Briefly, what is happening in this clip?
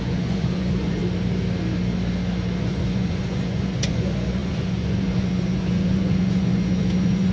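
A fully automatic coffee machine under a steady low hum.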